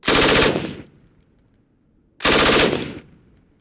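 Chinese Type 56 RPD belt-fed light machine gun in 7.62×39mm firing two short bursts about two seconds apart. Each burst lasts under half a second, with a rapid string of shots and a fading echo after it.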